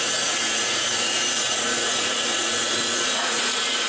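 PowerCraft metal-cutting bandsaw running, its blade cutting through a steel bar: a steady rasping cut with a few faint steady tones underneath.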